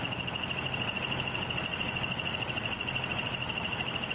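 Steady running of idling truck engines, a constant low hum, under a loud, steady high-pitched whine or chirring that holds one pitch throughout.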